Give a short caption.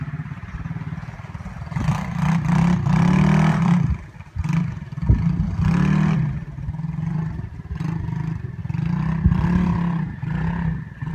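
Small dirt bike's engine running as it rides off down a snowy track.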